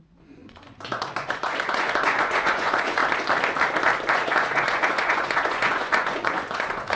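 A roomful of people applauding, a dense patter of many hands that breaks out about half a second in and keeps going steadily.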